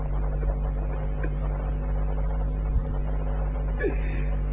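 Steady electrical mains hum, with a few faint voice sounds near the end.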